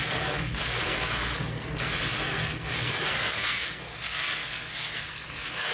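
Wet porous sponge full of thick suds being squeezed and worked by a gloved hand in soapy water: soft hissing squishes of foam and water that rise and fall in several slow swells.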